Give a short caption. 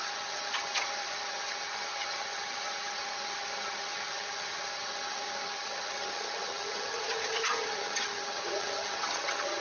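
Scattered metallic clicks and knocks of a screwdriver and sheet-metal covers being taken off inside a mainframe cabinet.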